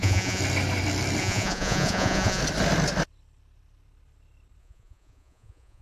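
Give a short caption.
Tractor engine and threshing machinery running loudly, heard in a string of short cuts with abrupt changes in tone.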